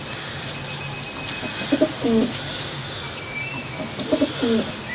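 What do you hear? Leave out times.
Domestic pigeons cooing.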